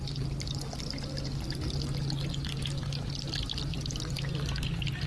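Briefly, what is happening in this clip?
Homemade mini water pump, a small DC motor driving an impeller, running and throwing a spray of water into a plastic tub: continuous splashing and pouring, with a steady low hum underneath.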